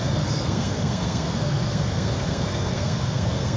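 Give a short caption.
Steady outdoor background noise.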